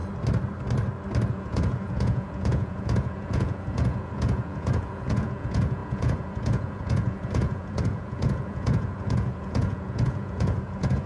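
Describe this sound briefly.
Farm tractor engine running steadily under load while a tractor-driven rotary soil mulcher churns the ground behind it.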